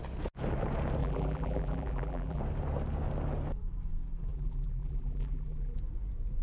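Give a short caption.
2021 Ford Bronco Badlands driving a rocky dirt trail: its engine runs steadily, mixed with a rumbling haze of tyre and road noise.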